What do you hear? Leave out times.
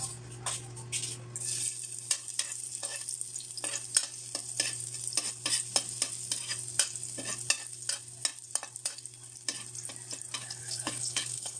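Chopped garlic sizzling in a little hot oil in an aluminium wok, with a metal spatula scraping and clicking against the pan many times. A steady low hum runs underneath.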